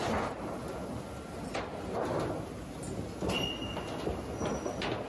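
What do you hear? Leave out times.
Trapezoidal roofing roll forming machine running, blue coated steel sheet feeding through its forming rollers.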